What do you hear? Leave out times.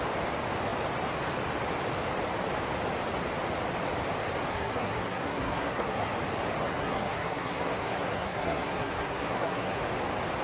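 Stream rapids: water rushing over rocks and small ledges in a steady, unbroken rush.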